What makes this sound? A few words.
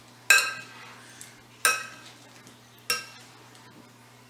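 spoon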